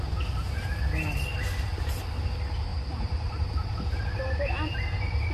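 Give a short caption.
A steady, high-pitched drone of forest insects runs through.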